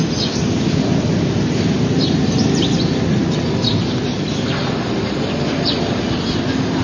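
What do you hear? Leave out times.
Outdoor ambience.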